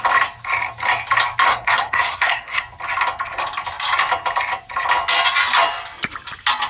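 Ratchet wrench clicking as nuts are run down on the sawmill bed extension's rail bolts: rapid, uneven metal clicks, several a second, with a brief lull near the end.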